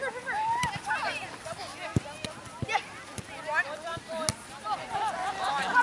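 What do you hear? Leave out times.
Players and spectators shouting over one another on the field, with a few sharp knocks of the football being kicked.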